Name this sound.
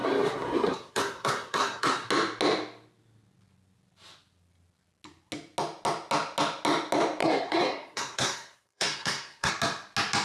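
hammer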